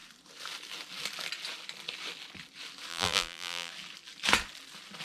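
Crinkling and rustling of paper and plastic as a large old photo album is handled, with a few short sharp clicks or knocks in the second half.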